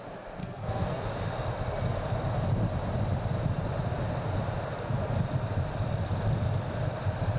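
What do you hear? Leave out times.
Mercedes-Benz Citaro city bus driving along the road.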